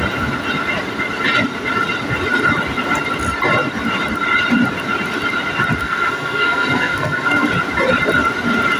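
KRL commuter electric train running at speed, heard from inside the car: a steady rumble of wheels on rail with a steady high whine. A few short clicks are heard, the sharpest about three and a half seconds in.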